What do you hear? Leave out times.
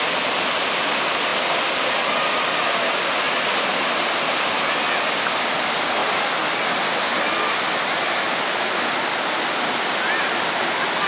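Steady rush of a waterfall pouring into a pool, an even, unbroken roar of falling water.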